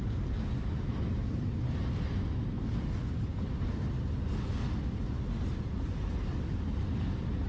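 Steady, loud low rumble of a moving vehicle with wind noise on the microphone.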